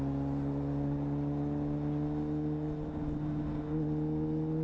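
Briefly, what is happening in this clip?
Suzuki GSX-R1000's inline-four engine under way.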